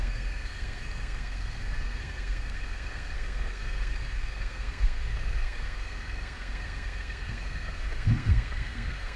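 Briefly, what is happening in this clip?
Motorcycle engine idling steadily as the bike rolls slowly to a stop at a traffic light, picked up by a helmet-mounted microphone with a low rumble.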